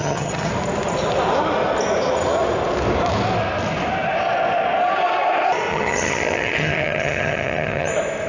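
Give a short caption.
A futsal ball being kicked and bouncing on the wooden floor of a sports hall, with voices calling out across the court throughout.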